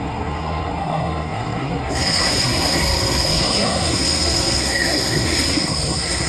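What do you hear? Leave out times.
Delhi Metro train moving alongside the underground platform: a steady rumble with a faint wavering whine from the running gear.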